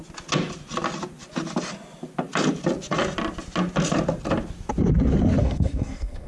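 Wooden stair riser board being slid in behind the housed stringers to test its fit: a run of wooden knocks, taps and rubbing. A louder low scraping rumble takes over in the last couple of seconds.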